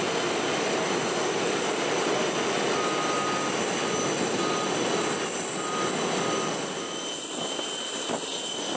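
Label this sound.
jet engine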